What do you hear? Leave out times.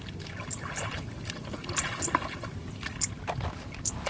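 Hands groping in shallow muddy water, with irregular small splashes, sloshing and squelches of mud, and a few low thuds.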